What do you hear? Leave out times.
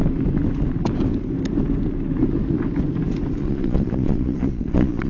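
Riding sound of a Specialized Turbo Kenevo SL e-mountain bike on a forest trail: a steady low rumble of wind buffeting the microphone and tyres rolling over dirt, with scattered sharp knocks and rattles from the bike over bumps.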